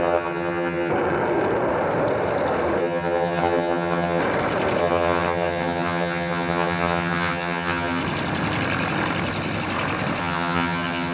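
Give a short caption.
An F-16 fighter's jet engine during a display flight: loud, continuous jet noise that rises and falls slightly in level.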